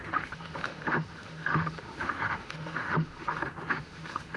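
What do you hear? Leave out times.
Choppy waves slapping and splashing against the bow of a kayak under way, in an irregular, unbroken run of splashes.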